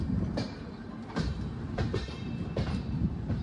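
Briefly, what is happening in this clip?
Passenger train coaches running along the track, heard from an open doorway: a steady low rumble with irregular clacks and knocks as the wheels cross rail joints and points.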